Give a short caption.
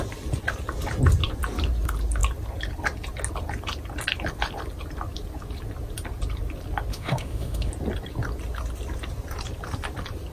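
Shiba Inu eating salmon steak and broccoli from a wooden board: a steady string of soft, wet chewing clicks and mouth smacks, close-miked.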